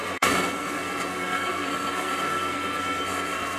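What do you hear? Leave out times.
Small electric motor driving a belt-driven miniature rice mill, running at full speed with a steady high whine.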